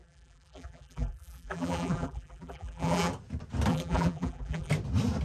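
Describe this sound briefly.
Electrical cables being pulled and fed through a sheet-metal channel in a cargo van's ceiling: irregular rubbing, scraping and knocking.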